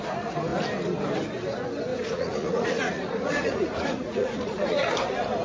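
Crowd chatter at a busy market: many voices talking over one another, with a brief sharp sound about four and a half seconds in.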